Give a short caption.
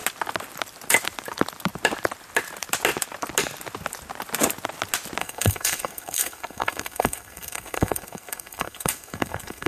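Small campfire of dry twigs and sticks crackling.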